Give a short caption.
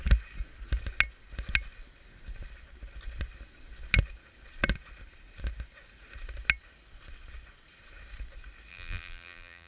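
Skis hissing and scraping over hard-packed groomed snow, with wind rumbling on the body-mounted camera's microphone during a downhill run.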